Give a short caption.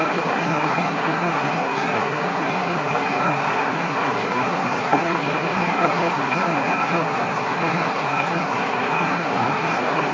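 Onboard running sound of a KiHa 54 diesel railcar under way, heard from the seat directly over its engine with the window slightly open. The engine drone and the running noise of the train hold steady, with steady high tones.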